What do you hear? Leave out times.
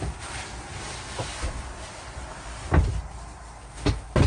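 Dull knocks and thumps of a bed cushion being pushed and fitted into place against the bed frame.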